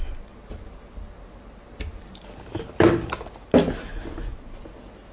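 Sneakers handled and set back down on a tabletop as they are turned around: two sharp knocks under a second apart about three seconds in, with light rustling around them.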